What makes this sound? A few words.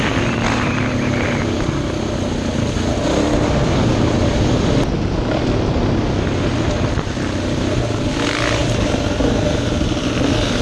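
motorcycle engine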